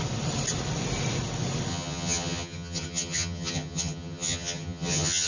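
Scratching and crackling of the dirty pleated paper element being pulled by hand out of a cut-open old fuel filter canister: a string of short, irregular scratchy clicks in the second half, the loudest near the end. A low steady hum stops about two and a half seconds in.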